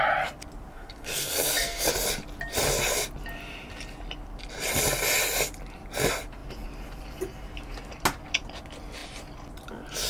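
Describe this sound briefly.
A person eating ramyeon noodles and kimchi: several short slurps of noodles, with chewing and light clicks of wooden chopsticks between them.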